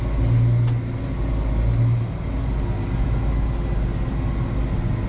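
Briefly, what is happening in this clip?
Deutz-Fahr tractor's diesel engine running steadily under light load, heard from inside the closed cab as the tractor drives slowly.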